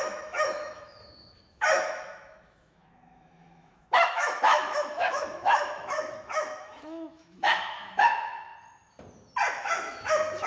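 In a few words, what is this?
dog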